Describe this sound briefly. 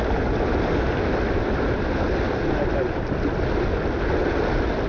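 Steady rush of wind buffeting the microphone over water surging along the hull of a sailboat running downwind.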